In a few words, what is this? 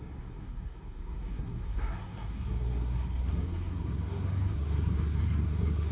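car engine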